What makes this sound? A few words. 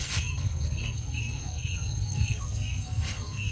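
insect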